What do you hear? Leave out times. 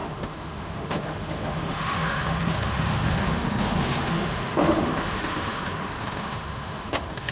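Knife and metal utensils clicking and knocking on a wooden chopping board as a baguette is sliced open. There are several sharp knocks.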